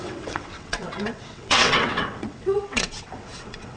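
Metal kitchenware being handled at a kitchen range: a few light knocks, then one loud, brief clatter about two seconds in. A short voice sound follows near the end.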